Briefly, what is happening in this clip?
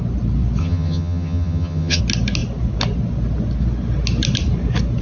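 Correction tape dispenser being rolled across handwritten paper, laying down tape.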